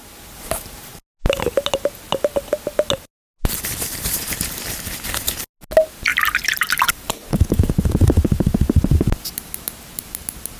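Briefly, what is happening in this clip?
Close-miked handling sounds of cosmetics being worked onto a paper face drawing, in a string of short cuts: wet squishing and dabbing of face cream with fingertips, a pencil scratching on the paper, and a lip gloss wand clicking and smearing. Many small taps and clicks run through it.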